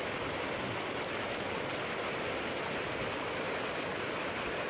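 Guadalupe River water rushing over shallow rocks: a steady, even rush of flowing water.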